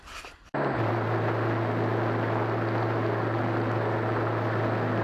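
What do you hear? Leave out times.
Dash-cam car audio.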